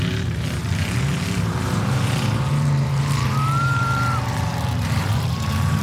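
Several demolition derby cars' engines running together, loud and steady, with pitches rising and falling as the drivers rev and manoeuvre.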